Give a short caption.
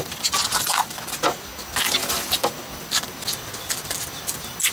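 Hands peeling the bracts off a banana blossom and pulling apart its florets: scattered small snaps and rustles.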